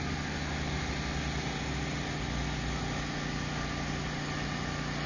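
Generator engine running steadily with a low, even hum.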